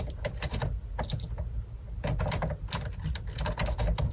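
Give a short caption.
Many small, irregular clicks and taps of a replacement ignition lock cylinder being worked into the steering column of a 2004 GMC Yukon by hand.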